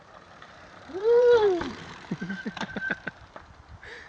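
A single rising-and-falling whoop from a cheering voice about a second in, then a quick run of sharp clatters and knocks as a mountain bike comes down off a fallen log.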